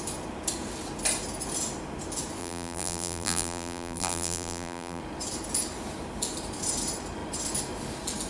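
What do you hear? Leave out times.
Hand-held vegetable peeler scraping the skin off a red-skinned potato, a long run of short, irregular scraping strokes.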